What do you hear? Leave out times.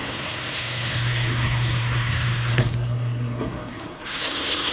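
Tap water running into a porcelain sink basin and down the drain in three separate runs.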